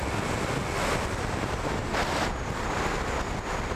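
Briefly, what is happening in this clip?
Steady wind rushing and buffeting on the microphone of the camera riding on a radio-controlled flying wing in flight, heavy in the low end, in gusty wind.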